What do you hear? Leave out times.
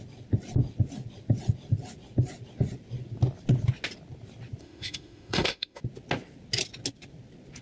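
Sharpening stone on the guide rod of a Hapstone R2 knife sharpener, stroked along the edge of a clamped VG10 steel chef's knife.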